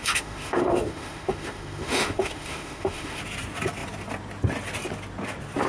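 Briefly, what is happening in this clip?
Irregular clinks, knocks and scrapes of the rusty metal parts of a Lotus Elise S1 heater blower being handled and set down on a wooden workbench as it is taken apart.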